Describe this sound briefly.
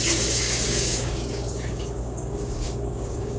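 Ultrasonic cleaner running with shotgun parts in its tank: a steady watery hiss over a low hum.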